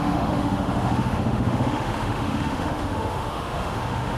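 Hero Xpulse 200 motorcycle's single-cylinder engine running steadily at low revs as the bike creeps forward.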